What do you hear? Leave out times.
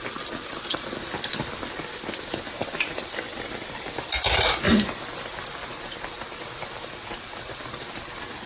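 Patonggo dough sticks deep-frying in hot oil in a pot: a steady sizzle with fine crackles and pops.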